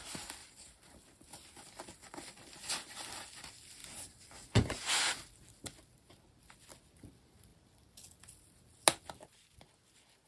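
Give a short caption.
Hands working the thick vinyl and interfaced layers of a bag seam.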